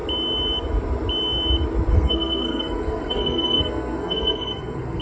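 IC card charging machine beeping, a high half-second tone repeating about once a second over a steady low hum: the prompt to take the IC card out once the charge is done.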